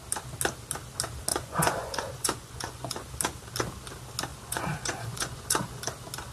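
Motorcycle rear wheel spun by hand on a paddock stand, its drive chain and sprockets ticking steadily at about three to four ticks a second, with a brief brushing sound where the hand pushes the tyre round. The spinning is a check of chain slack for a tight spot.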